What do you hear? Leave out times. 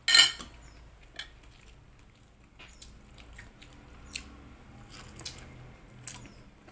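Spoon and fork clinking and scraping against a plate while picking at rice and fried fish: scattered sharp clinks.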